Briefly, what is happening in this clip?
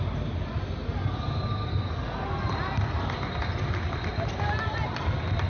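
Basketball being dribbled on a hardwood gym floor, repeated thuds echoing in a large hall, with sneakers squeaking and voices chattering in the background.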